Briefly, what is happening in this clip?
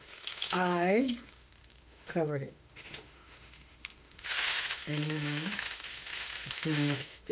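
Crushed glass being shaken from a glass jar onto a glue-coated surface and into a cardboard box.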